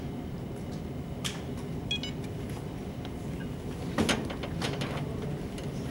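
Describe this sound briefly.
Several sharp clicks and knocks at irregular intervals over a steady low rumble.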